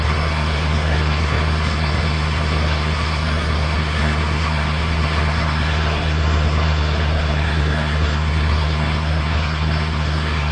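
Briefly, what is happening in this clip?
John Deere 420 garden tractor's air-cooled Onan twin-cylinder engine running steadily as the tractor creeps forward. A steady low hum with no change in speed.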